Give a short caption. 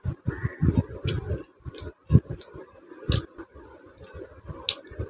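Close-up eating sounds of a person eating rice and fried onion pakora with her fingers: irregular chewing and mouth sounds, with a few sharp clicks.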